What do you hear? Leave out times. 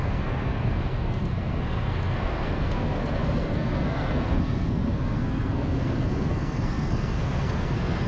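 Steady low rumble of a vehicle riding along a busy city road among other traffic.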